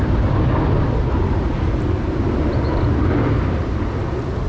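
Wind buffeting the microphone: a steady low rumble that rises and falls a little.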